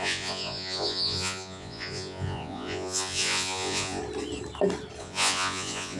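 Small birds chirping on and off, with a single sharp knock about four and a half seconds in.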